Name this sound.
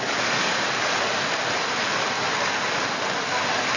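firecrackers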